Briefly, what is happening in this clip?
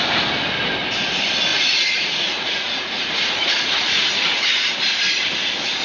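Freight wagons rolling past at close range: a steady, loud noise of steel wheels running on the rails, with a thin high squeal from the wheels mixed in.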